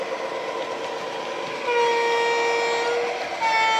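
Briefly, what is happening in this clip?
Sound decoder in a model Irish A Class diesel locomotive playing its diesel engine running, and sounding a two-tone horn.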